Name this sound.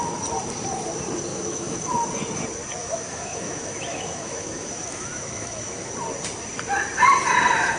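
rooster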